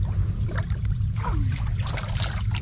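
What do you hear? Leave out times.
Hands groping through shallow muddy water for shellfish, giving small splashes and trickling water throughout, over a steady low hum.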